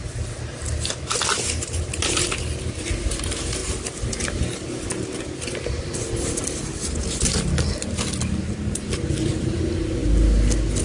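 Small objects being handled on a computer desk: scattered clicks and rattles over a steady low rumble, with a heavier low bump about ten and a half seconds in.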